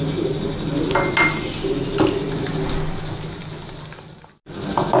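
A hand beating jalebi batter in a stainless-steel bowl as water is poured in from a ceramic mug, with several sharp knocks and clinks against the bowl. The sound cuts out briefly about four and a half seconds in, and the loudest knocks come right at the end.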